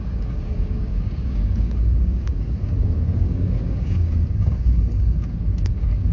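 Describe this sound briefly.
Moving car heard from inside: a steady low rumble of engine and tyres on the road.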